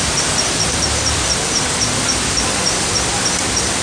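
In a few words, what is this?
cricket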